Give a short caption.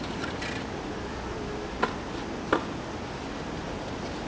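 Pieces of wood knocking against each other as they are handled and set in place.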